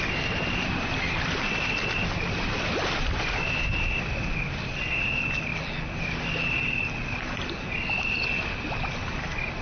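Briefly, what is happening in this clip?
Night-time outdoor ambience.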